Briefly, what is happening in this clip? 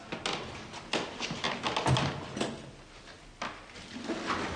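Scattered knocks, clicks and scrapes.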